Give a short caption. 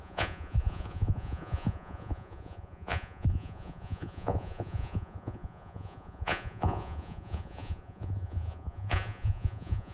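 Dough being flattened and rolled out with a wooden rolling pin on a board.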